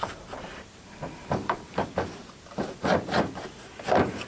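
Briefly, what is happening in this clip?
A thin filed-down metal hook scraping packed gunk out of the chain groove of a Husqvarna 350 chainsaw bar, in irregular scrapes and small clicks of metal on metal. The groove is clogged with wet, soggy wood pulp mixed with bar oil.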